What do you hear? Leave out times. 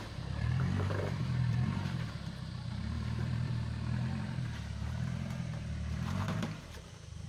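Land Rover Discovery 1's 300Tdi 2.5-litre four-cylinder turbodiesel working under load as the truck crawls up a rocky step. The revs rise and fall again and again.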